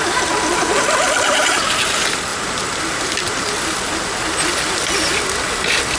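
A small electric RC crawler truck's motor and drivetrain whining faintly and wavering with the throttle as it crawls through forest undergrowth, with a louder rustle of brush about half a second in and a couple of short clicks later.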